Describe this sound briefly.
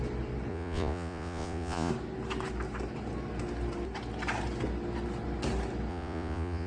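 Paper sheets and a metal-ringed binder being handled on a countertop: a few short knocks and rustles.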